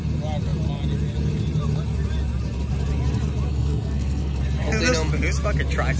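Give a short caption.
A car engine running with a steady low rumble, with crowd voices around it.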